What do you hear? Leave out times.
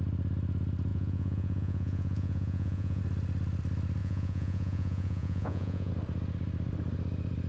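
Yamaha R7's parallel-twin engine idling steadily.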